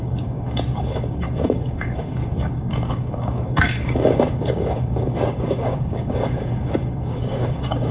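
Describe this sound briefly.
Close-miked chewing of refrozen powdery snow ice: irregular crisp crunches.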